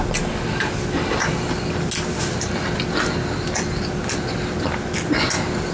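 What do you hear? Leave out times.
Eating sounds.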